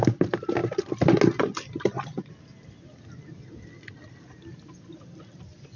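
Water splashing in a quick run of sharp slaps for about two seconds, then only faint background.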